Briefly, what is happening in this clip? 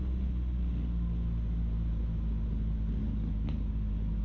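Rally car engine idling and running at low revs while the car creeps along at low speed. Its pitch rises and falls several times.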